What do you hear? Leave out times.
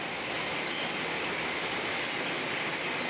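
Robot palletizing line running: a steady mechanical din of roller conveyors and plastic crates.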